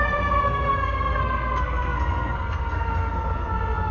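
A siren sounding one long tone that slides slowly down in pitch and stops abruptly near the end, over a steady low rumble of traffic.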